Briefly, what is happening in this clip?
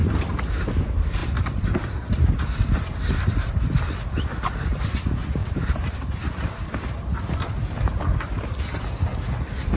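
Footsteps on a sandy dirt orchard track, irregular soft steps over a steady low rumble.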